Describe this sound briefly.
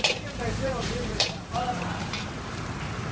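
Fried rice sizzling in a large wok over a gas burner as it is tossed and stirred.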